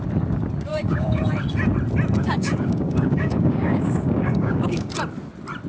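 Wind buffeting the microphone with a loud, low rumble that eases off about five seconds in, with a dog's short high yips and indistinct voices over it.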